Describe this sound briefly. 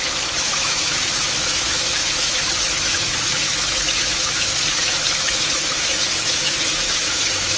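Small stream spilling over a low concrete weir into a shallow pool, splashing and trickling steadily.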